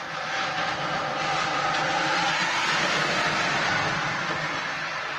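A vehicle passing on a wet road: tyre hiss swells to a peak about two and a half seconds in, then fades away.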